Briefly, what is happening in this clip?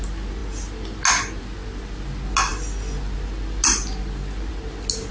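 Metal fork clicking against a non-stick frying pan as pasta is twirled and picked up: about half a dozen short, sharp clicks at uneven intervals.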